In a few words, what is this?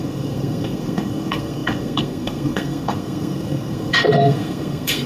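wooden spoon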